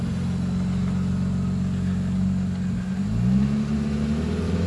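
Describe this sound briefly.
Jeep Wrangler JL Rubicon engine idling steadily.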